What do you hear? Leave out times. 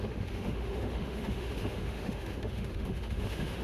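Heavy rain falling on a moving car's windshield and roof, mixed with the car's road and engine noise and a deep steady rumble, as heard inside the cabin.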